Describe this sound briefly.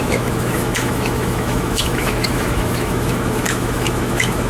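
Close-up eating of king crab legs in seafood-boil sauce: chewing.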